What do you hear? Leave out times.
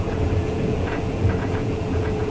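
Twilight Express sleeper train running at speed, heard from inside a passenger coach: a steady low rumble of wheels on rails under a steady hum.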